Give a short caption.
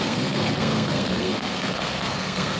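Steady hiss of rain, with the low engine hum of a WWII jeep and an army truck driving slowly up a wet track, and a few small scattered ticks.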